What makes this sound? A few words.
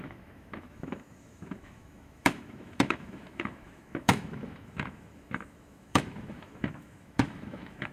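fireworks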